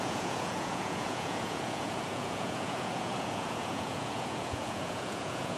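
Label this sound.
rain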